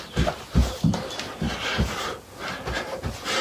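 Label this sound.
footsteps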